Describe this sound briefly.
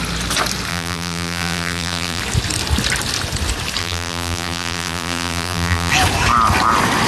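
Mixed flock of domestic ducks and geese calling in short runs of quick quacks and honks, over the splashing and slurping of bills dabbling in a shallow puddle.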